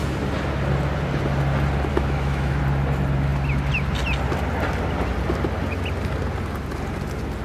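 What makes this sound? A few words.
ducklings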